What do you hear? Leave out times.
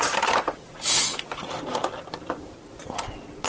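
Thin clear plastic blister tray crackling and clicking as small metal model-car wheel arches are worked out of it. Scattered sharp clicks and short rustles.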